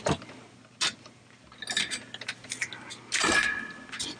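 Handling noise of an essential oil diffuser's power cord and plastic base on a work mat: scattered clicks and knocks, the loudest about three and a half seconds in.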